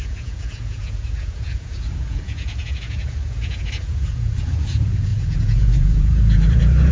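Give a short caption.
Soft scratching of a wax-based Prismacolor Premier coloured pencil on paper in short, repeated shading strokes.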